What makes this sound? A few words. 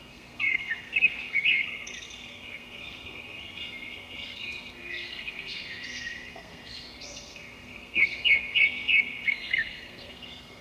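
bird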